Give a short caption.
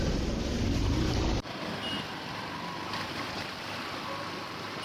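Motorbike ride heard from the pillion seat.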